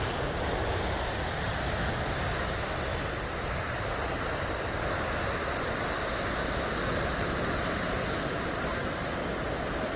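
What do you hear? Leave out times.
Ocean surf washing onto a rocky shore, with wind rumbling on the microphone.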